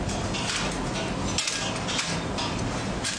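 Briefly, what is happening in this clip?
Laser wire-stripping machine and its fixture in use.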